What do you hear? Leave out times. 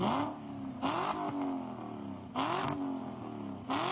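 BMW E39 540i's 4.4-litre V8 with a straight-piped exhaust, revved while stationary. There are about seven sharp throttle blips, each rising in pitch and dropping straight back to idle.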